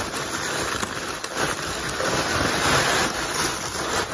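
Tissue paper being handled: a steady rustle dense with fine crackles.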